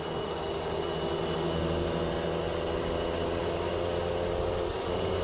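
Peugeot 103 moped's 50 cc two-stroke single running flat out at full throttle, a steady high-revving drone, with wind rush on the microphone.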